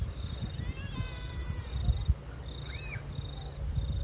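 An insect chirping outdoors in a steady train of short, high pulses. A short high-pitched call comes about a second in and a briefer one near the end, over low rumble and knocks from wind and the hand-held phone.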